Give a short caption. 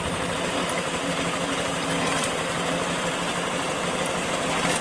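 Small engine of a wheat reaper running steadily as the machine cuts standing wheat: an even engine hum with a few light clicks.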